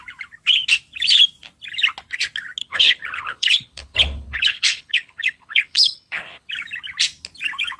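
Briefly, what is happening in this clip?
Budgerigars chirping and warbling in a rapid, unbroken chatter of short high notes.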